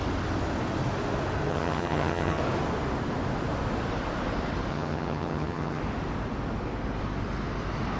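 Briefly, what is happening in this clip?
Road traffic on a wide city street: a steady hum of tyres and engines as cars and heavier vehicles pass.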